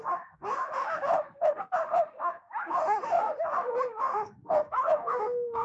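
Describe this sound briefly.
A team of harnessed sled dogs barking, yipping and whining in a continuous, overlapping excited chorus.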